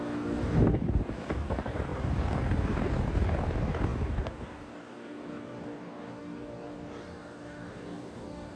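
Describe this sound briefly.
Trane central air conditioner outdoor condenser units running: a steady low hum with the rush of air from the condenser fan.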